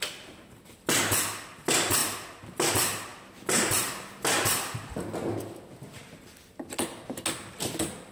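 Wooden beehive frames being knocked together during assembly: five sharp knocks in a steady rhythm, a little under one a second, each ringing out briefly in a small room, then lighter, quicker clicks and taps near the end.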